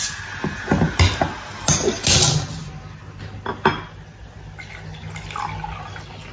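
Bottle opener prying the crown seal off a glass stubby of home-bottled kombucha: several sharp metallic clicks and clinks, the loudest about two seconds in. Then, faintly, near the end, the kombucha pouring into a glass tumbler.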